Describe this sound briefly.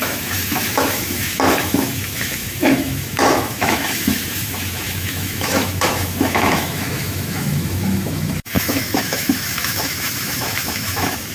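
Spices sizzling in hot oil in an aluminium kadai, with a steel slotted spatula scraping and clacking against the pan as it stirs.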